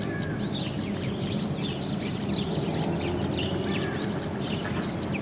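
Birds chirping faintly and now and then over a steady background hiss.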